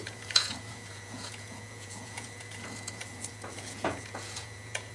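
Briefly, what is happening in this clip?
Light handling noise of a circuit board and soldering iron during desoldering.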